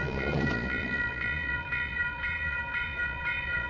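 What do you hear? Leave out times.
Double-stack intermodal freight cars rolling through a grade crossing, a loud steady rumble and clatter of wheels on rail, over the ringing of the crossing bell.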